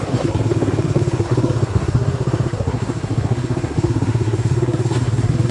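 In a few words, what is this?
engine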